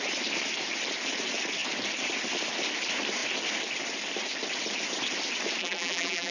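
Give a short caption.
Audience applause: many hands clapping in a dense, steady wash.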